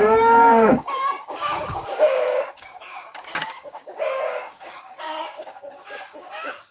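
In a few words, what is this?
cow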